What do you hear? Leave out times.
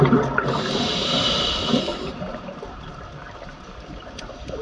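Scuba diver breathing through a regulator, heard underwater through the camera housing.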